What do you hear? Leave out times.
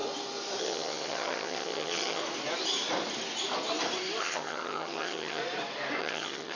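Indistinct chatter of many people in a large hall, over the running of electric Clod Buster-type RC monster trucks driving the course.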